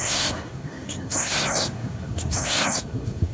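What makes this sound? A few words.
spray gun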